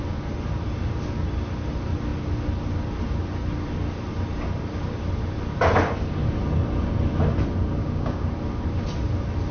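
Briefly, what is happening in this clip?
Scattered metallic clanks and clinks of tools and a steel floor jack being handled, over a steady low hum.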